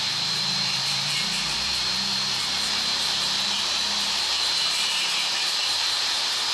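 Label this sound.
angle grinder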